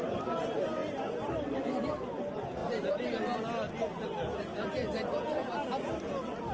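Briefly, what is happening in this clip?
Several people talking over one another, a continuous jumble of overlapping voices.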